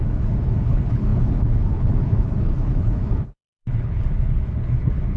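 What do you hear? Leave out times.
Steady road and engine noise inside the cabin of a vehicle cruising at about 80 km/h, mostly a low rumble.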